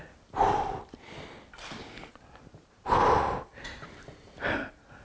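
A man breathing hard through the effort of seated overhead dumbbell presses: short, forceful exhales about every second and a half, the loudest a little past the middle.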